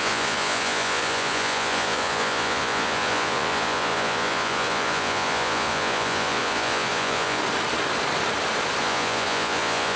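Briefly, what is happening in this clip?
Steady rush of breaking surf and churning water at a river mouth, an even noise without a clear rhythm.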